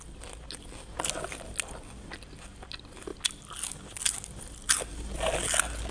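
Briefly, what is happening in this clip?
Close-up crunching and chewing of crispy fried potato fries, eaten by hand. Crackling bites come in several spells, with quieter chewing between them.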